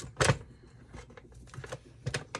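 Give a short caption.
Irregular sharp clicks and knocks as a plastic rotary phone and its handset are handled on a workbench and side cutters snip through the coiled handset cord, a few louder snaps standing out.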